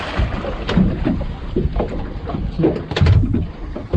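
Water sloshing against the hull of a small fishing boat at sea, with a few irregular knocks.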